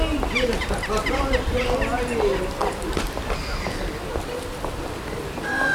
Salisbury, UK - 039 Gulls, ducks, crows, pigeons, market traders